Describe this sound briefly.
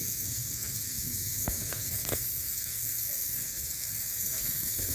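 A steady high-pitched hiss with a few faint clicks.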